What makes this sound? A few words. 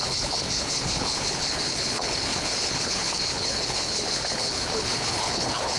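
insect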